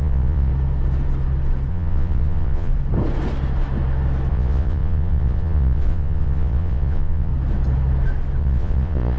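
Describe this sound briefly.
Caterpillar 3406B inline-six diesel of a cabover semi running with a steady low drone, heard from inside the cab while the truck drives. A few brief knocks or rattles stand out over the engine.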